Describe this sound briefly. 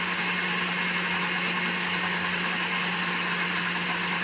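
Countertop blender motor running steadily at one speed with a constant hum, emulsifying an egg-based Caesar dressing while olive oil is drizzled in through the lid.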